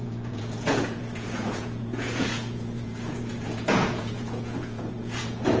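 A cardboard shipping box being slit open with a razor blade and its flaps pulled apart: several scraping, rustling strokes and sudden knocks of cardboard, the sharpest about four seconds in. A steady low hum sits under it.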